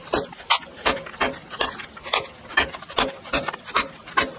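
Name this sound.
electric drill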